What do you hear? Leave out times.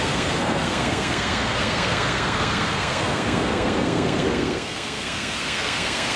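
Loud rushing wind on the microphone of a wingsuit flyer's camera in freefall.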